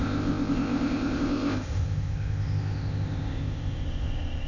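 Car engine accelerating hard, its pitch climbing for about two seconds, then dropping abruptly, as at a gear shift or lift off the throttle. It carries on at a steadier, lower note, under a high whine that slowly falls in pitch.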